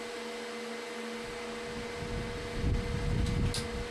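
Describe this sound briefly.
Steady mechanical hum of a running motor at one constant pitch.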